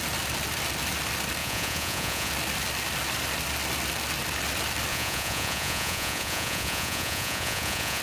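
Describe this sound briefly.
Steady drone of a lorry's engine heard from inside the cab, with the even hiss of tyres on a rain-soaked road.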